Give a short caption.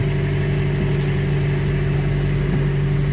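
A boat's new engine running steadily at low speed while it warms up: an even drone with a strong low hum that holds the same pitch throughout.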